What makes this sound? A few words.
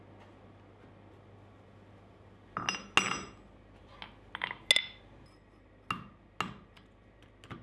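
hammer on anvil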